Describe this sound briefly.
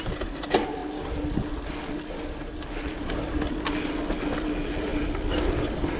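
Mountain bike rolling along a dirt trail: a steady hum from the tyres and drivetrain over a low rumble, with scattered knocks and rattles as it goes over bumps.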